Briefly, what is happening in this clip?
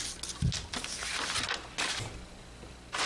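Paper pattern pieces and rayon fabric rustling as they are handled and moved on a cutting table, in several short bursts.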